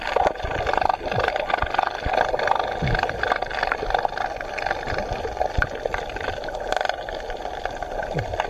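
Underwater sound picked up by a camera in a waterproof housing: a steady muffled rush of water, dotted with many small clicks and knocks.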